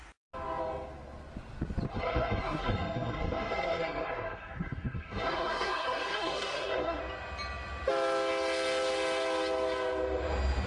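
Union Pacific diesel locomotive's air horn sounding three long blasts for a grade crossing, the third the loudest. Near the end the horn stops and the heavy rumble of the locomotives passing close takes over.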